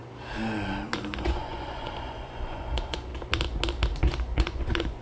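Handling noise from hands moving things on a desk close to the microphone. A quick, irregular run of sharp clicks and taps with dull knocks underneath starts about three seconds in.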